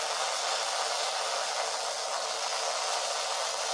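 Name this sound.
welding arc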